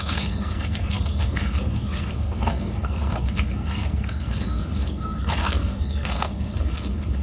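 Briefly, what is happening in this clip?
A Shih Tzu crunching and chewing a capelin (shishamo) fish: irregular crisp crunches.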